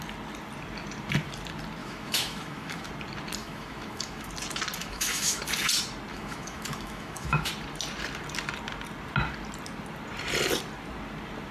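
Eating sounds: scattered wet lip smacks and sucking as cooked chicken meat is pulled off the bone with the mouth, with chewing between. Near the end a wooden spoon moves in a glass bowl of soup.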